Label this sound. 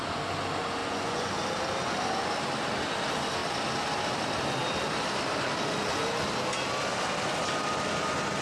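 tractor engine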